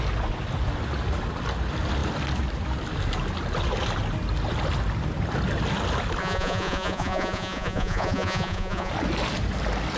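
Water splashing and dripping from a wet cast net as it is hauled in and gathered up, with sloshing in shallow water, over a steady low rumble. The splashes grow more frequent from about halfway.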